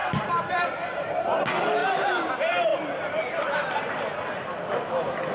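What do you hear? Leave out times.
Football players shouting and calling to each other on the pitch, with a few sharp thuds of the ball being kicked.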